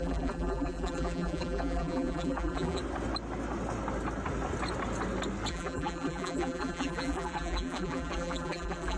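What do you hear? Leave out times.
Bulldozer's diesel engine running steadily, with a continuous clatter of small knocks over it.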